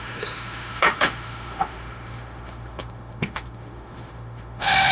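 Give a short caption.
A Turin DF64 espresso grinder fitted with Gorilla Gear burrs grinds a dose of coffee beans. A few light clicks and knocks come first.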